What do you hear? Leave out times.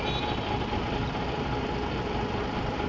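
A steady mechanical hum like an idling engine.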